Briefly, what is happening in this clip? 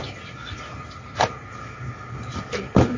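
Dough being kneaded by hand on a floured metal tray: irregular soft slaps and knocks as the dough is pushed, folded and turned against the metal.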